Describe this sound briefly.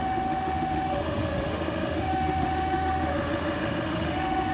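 CC201 diesel-electric locomotive accelerating away with its train, its engine rumble building steadily.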